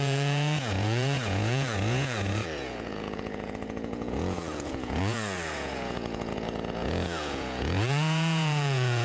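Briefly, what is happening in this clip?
Husqvarna T345 chainsaw cutting through branches at high revs, its pitch wavering as the chain bogs and frees in the wood.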